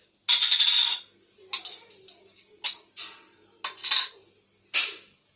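Metal jar lids and glass jars knocking and clinking as they are handled on a kitchen counter: about half a dozen sharp knocks, after a louder rattling scrape lasting most of a second about half a second in.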